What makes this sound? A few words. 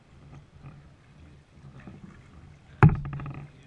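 kayak paddle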